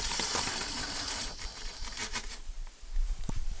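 Traxxas TRX-4M micro RC crawler clawing up a near-vertical rock face: the tyres scrabble and grit patters, with a few light ticks. A low rumble swells about three seconds in.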